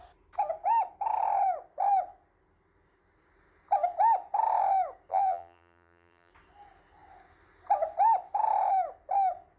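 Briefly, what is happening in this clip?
Spotted dove cooing.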